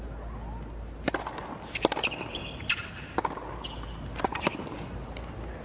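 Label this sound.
tennis ball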